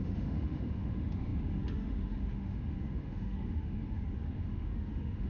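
Steady low rumble of a jet airliner's engines and cabin air, heard from inside the passenger cabin, with a few faint clicks about one and a half seconds in.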